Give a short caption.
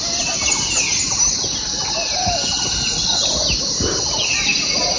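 Several birds chirping and calling on and off over a steady high-pitched hiss of outdoor ambience.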